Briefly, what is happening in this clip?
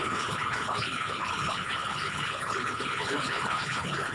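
Eating rice by hand: soft chewing and small clicks of fingers and food on a plate, over a steady background hiss with a constant faint high tone.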